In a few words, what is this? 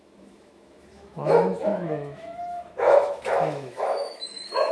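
dog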